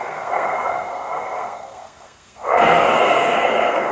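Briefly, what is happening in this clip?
A person breathing audibly in slow, long breaths.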